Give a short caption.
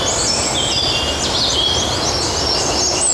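Dawn chorus of many distant songbirds singing at once, muted and blending together, with coal tit and European robin among them, over steady background noise.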